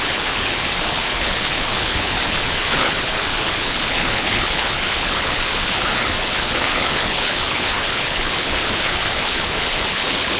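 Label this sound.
TV static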